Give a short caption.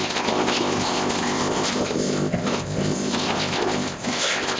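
Branches and brush scraping and crackling against a vehicle's windshield and body as it pushes through overgrowth, over the engine's low drone.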